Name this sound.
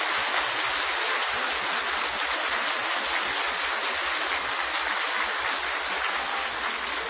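applause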